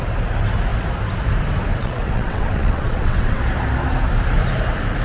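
Outdoor city street ambience: a steady low rumble of road traffic, growing slightly louder toward the end as vehicles draw nearer.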